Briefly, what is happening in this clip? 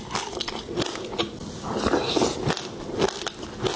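Close-miked chewing of a mouthful of passion fruit seeds: dense, rapid crunching and crackling that goes on without a break.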